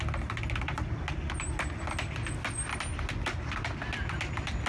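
Tap shoes striking a small wooden board in quick, irregular runs of sharp taps.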